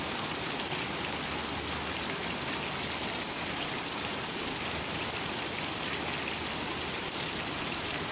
Lake Shore East Park East Water Garden In between Fountains
Recorded on a zoom H4N. This is the sound when standing in between the fountains on the quieter East Water Gardens part, walking around the fountain near the end.